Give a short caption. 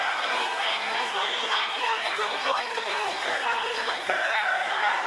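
Football crowd of spectators shouting and cheering, many voices overlapping throughout.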